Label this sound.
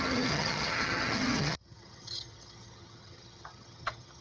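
diesel engine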